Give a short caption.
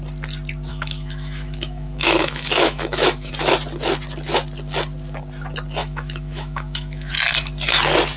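Crisp fried snack chips being bitten and chewed close to the microphone: a run of sharp crunches in uneven clusters, over a low steady hum.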